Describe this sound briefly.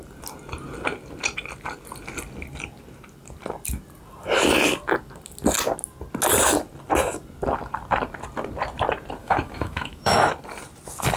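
Close-miked eating sounds: biting into and chewing soft boiled beef khinkali dumplings, a run of irregular wet mouth clicks and smacks.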